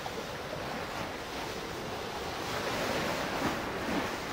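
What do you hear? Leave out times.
Water washing and lapping, with wind on the microphone.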